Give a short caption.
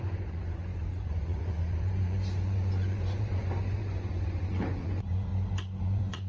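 Heavy diesel dump truck engine running while the truck tips its load of dirt.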